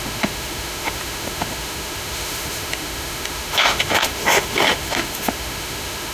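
Fingers picking a crispy curly fry out of a paper fry carton: a quick cluster of dry crackles and rustles about three and a half seconds in, after a few faint clicks.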